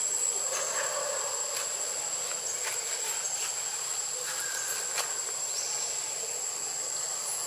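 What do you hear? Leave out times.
Insects droning: a steady, unbroken high-pitched whine with fainter high tones above it, over faint scattered short sounds.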